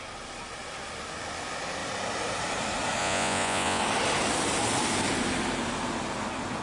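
A passing vehicle: a rush of noise that swells slowly to its loudest about halfway through, then fades away.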